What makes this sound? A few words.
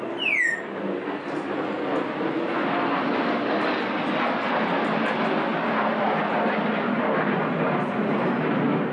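rushing noise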